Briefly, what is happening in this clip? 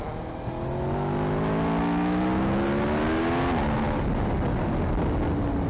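Aprilia Tuono V4R's V4 engine through an Ozdany aftermarket exhaust, heard onboard at speed with heavy wind rush on the microphone.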